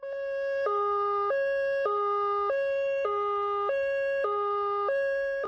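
Two-tone emergency siren, the French 'pin-pon' of an ambulance or fire engine, alternating evenly between a higher and a lower note about every 0.6 s. It cuts off with a click near the end.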